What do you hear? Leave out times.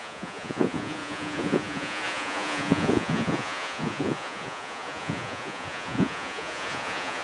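Wind buffeting the microphone in irregular gusts, over a steady wash of harbour water.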